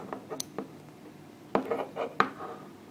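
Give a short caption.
Cast Helix puzzle being worked by hand: a steel ring clinking and scraping against the cast-metal puzzle body, in scattered sharp clicks.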